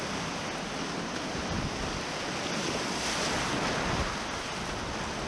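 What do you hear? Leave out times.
River rapids rushing around a kayak running through choppy whitewater, with gusts of wind buffeting the microphone.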